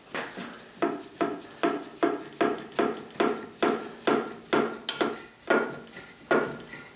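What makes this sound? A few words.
sandpaper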